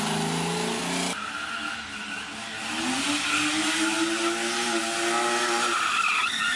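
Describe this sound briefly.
BMW E36 drift car's engine revving up and down over and over as the car drifts in circles.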